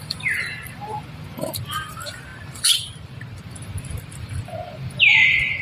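Newborn monkey giving high-pitched whining calls, each sliding sharply down and then holding a steady tone: a faint one just after the start and a loud one about five seconds in. A single sharp click comes near the middle.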